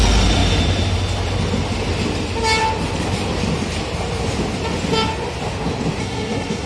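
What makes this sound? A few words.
train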